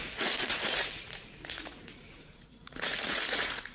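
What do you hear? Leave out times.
Clear plastic bag of nimko snack mix crinkling in a hand as it is handled.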